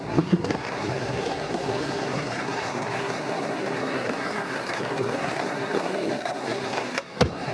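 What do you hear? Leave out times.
Skateboard wheels rolling on asphalt, a steady rumble.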